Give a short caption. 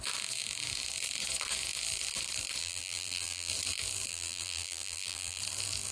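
MIG welding arc from a Harbor Freight Titanium welder crackling and sizzling steadily while a bead is laid with a side-to-side weave, peppered with sharp pops of spatter.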